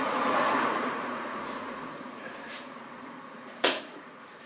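Cloth rubbing over an alloy wheel rim, a steady rushing scrub that is loudest in the first second and then fades, with one sharp knock near the end as the tyred wheel is handled.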